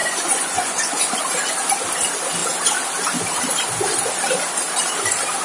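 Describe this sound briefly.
Rain falling on a corrugated zinc sheet roof: a steady, dense patter of many small, irregular drop hits.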